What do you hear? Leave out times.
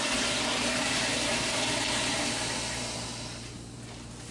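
A toilet flushing in a tiled restroom.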